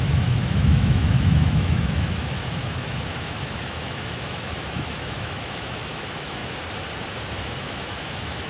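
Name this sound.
thunderstorm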